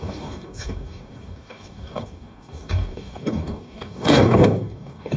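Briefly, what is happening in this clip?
Knocks and scrapes of a wooden cabinet being carried out through a front door and storm door.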